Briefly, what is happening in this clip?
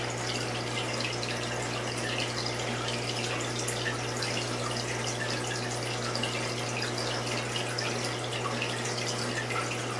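Saltwater aquarium's water circulation: steady trickling and dripping water over a constant low hum.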